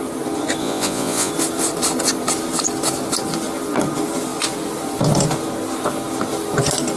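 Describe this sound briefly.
Screwdriver and small metal parts clicking, tapping and scraping against the hard plastic housing of an old hair clipper as it is taken apart.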